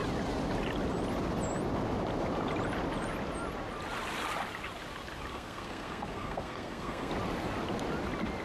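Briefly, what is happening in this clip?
Ocean surf breaking and washing up a sandy beach, rising and falling in long swells, with a few faint high gliding calls over the wash.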